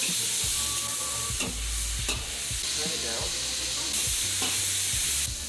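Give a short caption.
Oxtail pieces sizzling as they brown in a hot wok, with a metal ladle stirring, knocking and scraping against the wok now and then.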